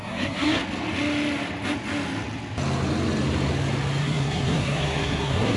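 Monster truck engines revving, their pitch rising and falling. About halfway in the sound changes abruptly to one loud, steady high-revving engine note that holds to the end.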